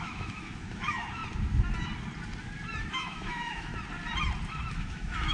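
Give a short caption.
A large flock of birds calling, many short, overlapping calls that slide in pitch, over a low rumble.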